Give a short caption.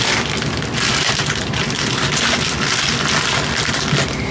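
Crinkling and crackling of plastic snack packaging being handled and turned over, in small scattered bursts. For the first moment, city street traffic noise is heard before it cuts off.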